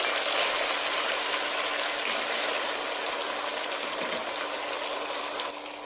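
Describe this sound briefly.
Food sizzling in a hot pot.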